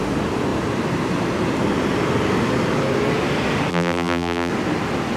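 Steady outdoor street noise: traffic running on a nearby road, with a slight swell near the middle.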